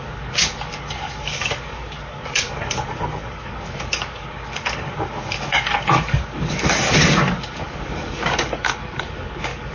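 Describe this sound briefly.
Scattered light clicks and taps of fingernails and the transfer sheet against a metal tray as the heat transfer is pressed down and picked at.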